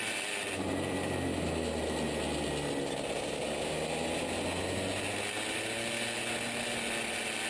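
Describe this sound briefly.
Rotax 125cc two-stroke single-cylinder kart engine running hard through a lap, its pitch rising on acceleration and falling into corners.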